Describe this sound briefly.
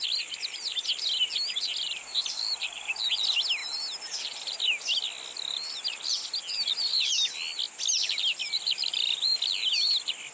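Grassland insects stridulating in a steady high hiss, with a busy, unbroken stream of quick chirping notes layered over it.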